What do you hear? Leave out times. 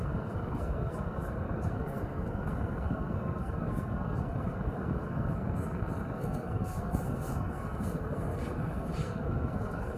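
Steady low background rumble.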